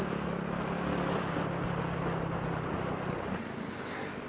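Motorcycle engine running at a steady cruise with wind rushing over the microphone; the engine note drops away about three and a half seconds in.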